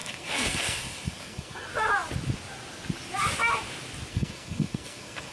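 Dry leaves rustling in short bursts as children move through a leaf pile, with a child's short high-pitched calls about one and a half seconds in and again a second later. A few dull thumps near the middle.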